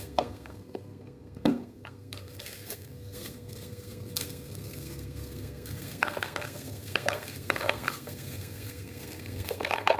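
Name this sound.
plastic bag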